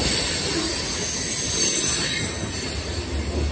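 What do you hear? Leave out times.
Freight cars of a CSX train rolling past close by, steel wheels rumbling steadily on the rails, with faint high-pitched wheel squeal coming and going.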